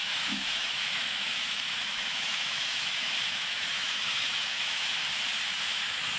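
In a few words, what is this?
firework fountain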